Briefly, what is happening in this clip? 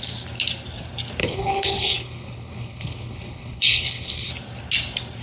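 Plastic Hot Wheels track pieces and toy cars being handled and fitted together: a few scattered clicks.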